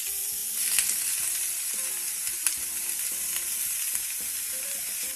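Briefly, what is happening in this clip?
Shiitake mushrooms and bok choy stems sizzling in hot oil in a wok, stirred with a spatula that scrapes the pan now and then.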